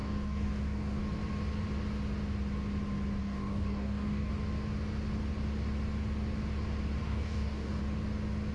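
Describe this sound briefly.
Piper Turbo Arrow's turbocharged piston engine and propeller droning steadily, heard inside the cabin during the landing approach.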